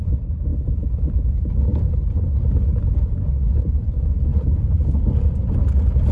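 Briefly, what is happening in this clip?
Loud, steady low rumble from the front of a Renault Triber while it is driven, heard in the cabin near the steering column; the noise comes through the steering and is traced to a faulty steering rack.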